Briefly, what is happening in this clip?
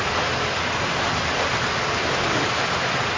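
HO-gauge model train rolling along its track.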